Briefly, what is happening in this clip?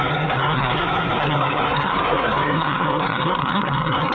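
Trail motorcycle engine running steadily and loud, close to the microphone, with little change in speed.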